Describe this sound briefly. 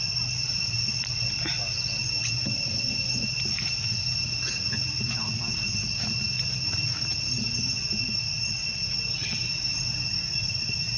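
Steady drone of insects: two continuous high-pitched buzzing tones held at fixed pitches, over a low hum.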